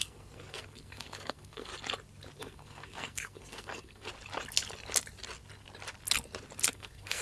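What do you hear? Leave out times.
Eating sounds: two people chewing and biting adobo chicken gizzards and livers with rice, with irregular crunches and wet mouth clicks.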